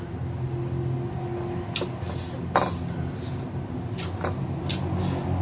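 Eating by hand from a ceramic plate: fingers gathering food across the plate and chewing, with a handful of short sharp clicks and smacks, over a steady low hum.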